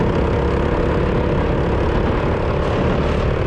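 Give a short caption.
Go-kart engine running under throttle.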